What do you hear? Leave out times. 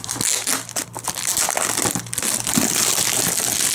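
Plastic shrink-wrap being torn and peeled off a Blu-ray case.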